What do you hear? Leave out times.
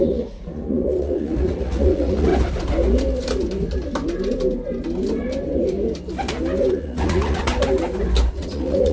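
Homing pigeons cooing in their loft, many overlapping rolling coos going on continuously: the courtship and nesting calls of newly paired birds.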